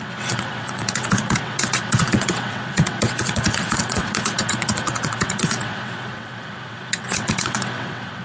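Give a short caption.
Typing on a computer keyboard: runs of quick key clicks broken by short pauses, as a sentence is typed.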